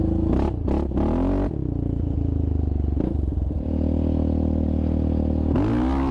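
A 2019 Yamaha Raptor 700R sport quad's single-cylinder four-stroke engine, fitted with an aftermarket Monster exhaust, running under way on a dirt trail. The revs rise and fall quickly about half a second in and again near the end.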